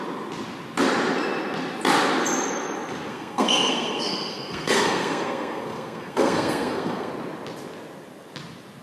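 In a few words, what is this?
tennis ball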